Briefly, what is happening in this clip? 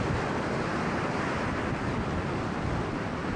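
Steady rush of breaking ocean surf, with stiff offshore wind on the microphone.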